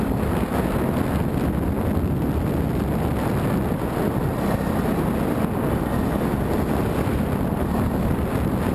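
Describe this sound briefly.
Dirt bike engine running as the bike is ridden along a dirt trail, with wind buffeting the mounted camera's microphone.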